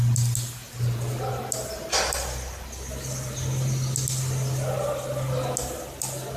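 Mouse buttons clicking as the phone's on-screen pointer is worked: about eight short, faint, sharp clicks, some in quick pairs, over a low steady hum.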